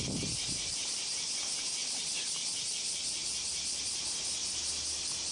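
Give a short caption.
Cicadas buzzing in a steady, high-pitched chorus with a fine even pulse. A few soft low thumps come in between.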